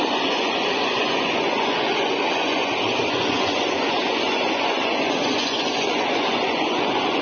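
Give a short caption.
A freight train of open coal wagons rolling past at speed, the steel wheels on the rails making a loud, steady rumble.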